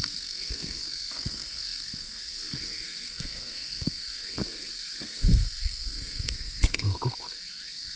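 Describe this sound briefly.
A steady, high-pitched chorus of summer insects, with footsteps on the mountain road underneath at a walking pace.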